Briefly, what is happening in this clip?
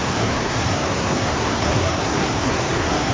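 Steady rushing of a stream flowing over rocks, with a faint high steady buzz of insects above it.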